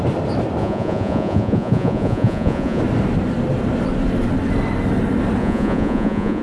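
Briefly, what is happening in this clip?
Russian electric commuter train (elektrichka) running, a loud steady rumble of the carriage on the rails.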